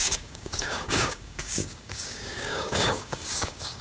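Sandpaper on a hand block scuffing dried filler back down to a veneer marquetry panel in rapid short strokes. The sanding stops about half a second in. Then come a few soft, separate knocks and rubs as the panel and tools are handled.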